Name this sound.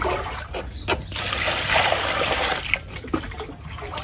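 pouring water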